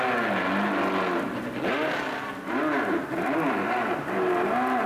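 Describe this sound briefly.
Repco Brabham 3-litre V8 racing engine being warmed up: a series of quick throttle blips, the pitch jumping up and dropping back several times.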